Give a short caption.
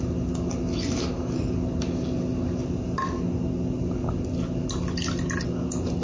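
Metal spoon clinking and scraping against a ceramic bowl of cereal and milk, with scattered light clicks and chewing, over a steady low hum.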